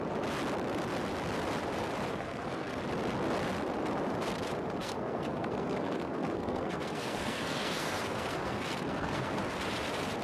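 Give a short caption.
Wind buffeting the microphone of a camera on a vehicle moving at highway speed: a loud, steady rush with frequent short gusts, mixed with road noise.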